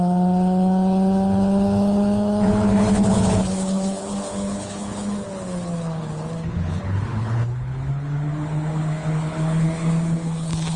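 Exhaust of a 2017 Honda City fitted with an aftermarket full exhaust system and air intake, its four-cylinder engine pulling under acceleration with a steadily rising note. About three and a half seconds in, after a short burst of noise, the note drops in pitch and then climbs again as the car accelerates.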